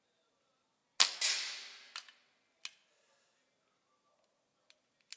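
A single shot from a BSA R10 Gold Star SE .177 pre-charged pneumatic air rifle about a second in: a sharp crack with a hiss that dies away over about a second. A few short sharp clicks follow.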